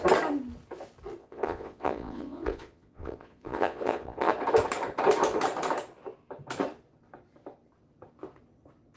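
Plastic toy garbage truck being opened and tipped by hand. Its plastic parts click and rattle in a rapid run, loudest in the middle.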